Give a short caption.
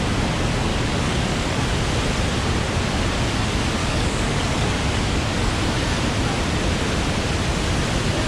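Orange River in flood pouring over Augrabies Falls: a loud, steady roar of falling and churning water that never lets up.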